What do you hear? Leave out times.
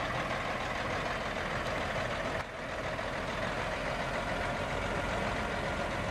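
Caterpillar C12 diesel engine of a Peterbilt 377 semi truck idling steadily.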